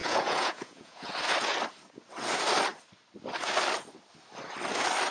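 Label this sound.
snowboard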